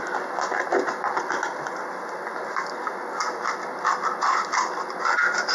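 Oyster shells being handled for shucking: irregular sharp clicks and scrapes of shell against shell and the board, the loudest about five seconds in.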